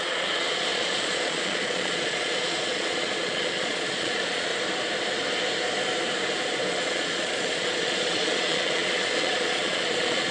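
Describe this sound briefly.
Steam escaping from the LNER V2 steam locomotive Green Arrow: a loud, steady, unbroken hiss with no chuffing beat.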